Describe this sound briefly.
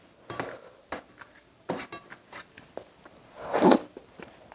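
Close-miked eating by hand: wet chewing and mouth clicks from a mouthful of egg curry and rice, with fingers mixing food on a steel plate.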